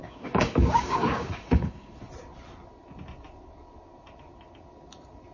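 Handling noise from a tablet being lowered and set down on a desk: a few knocks and rustles in the first two seconds, the loudest knock about a second in. After that there is only faint room tone with a few small clicks.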